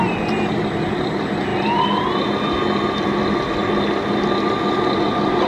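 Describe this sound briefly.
A siren wailing.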